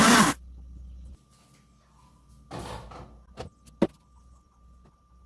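Countertop blender running on a milk mixture, switched off about half a second in, its motor humming briefly as it winds down. Then a rustle, a click and a sharp knock as the plastic blender jar and a jug are handled on the counter.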